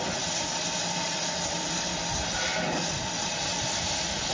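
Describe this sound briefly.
LMS Ivatt Class 2MT 2-6-0 steam locomotive No. 46443.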